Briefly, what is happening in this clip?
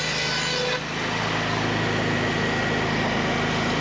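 Sawmill board edger running steadily under load as a board feeds through its strobe saw blades.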